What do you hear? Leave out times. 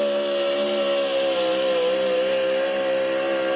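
Supercharged engine of a 4WD pulling truck at full throttle as it drags a weight-transfer sled.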